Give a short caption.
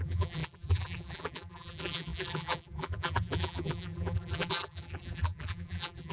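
Close-up unboxing sounds of a Google Pixel Fold's paper-and-cardboard packaging: a paper sleeve and box scraping and rubbing under the hands, and paper wrap crinkling as it is peeled back, in many small crackles over a steady low hum.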